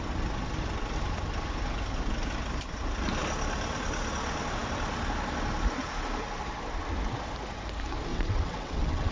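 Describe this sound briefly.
Steady rumble of a pickup truck driving on a dirt road, with tyre noise, heard from its open side window, with wind buffeting the microphone.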